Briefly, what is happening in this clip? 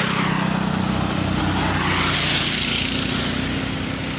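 A motor vehicle engine running as it passes.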